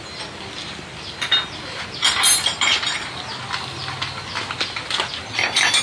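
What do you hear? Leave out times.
Low room tone.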